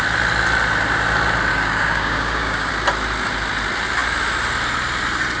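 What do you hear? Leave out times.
Terex backhoe loader's diesel engine running, revving up in surges several times as the machine moves and turns.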